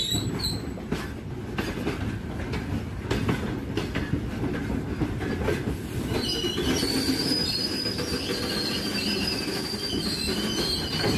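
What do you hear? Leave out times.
Moving trains running side by side, heard from an open coach doorway: a steady rumble of steel wheels on rail with rapid clickety-clack.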